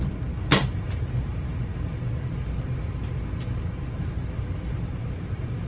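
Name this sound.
object knock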